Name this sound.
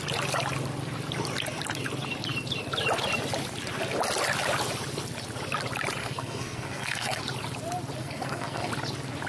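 water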